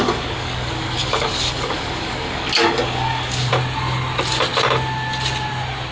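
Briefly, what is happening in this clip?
A metal lid clinks and rattles as it is set on a steel wok.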